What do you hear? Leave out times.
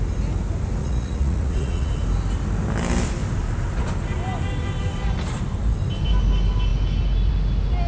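Passenger train coaches rolling past close by.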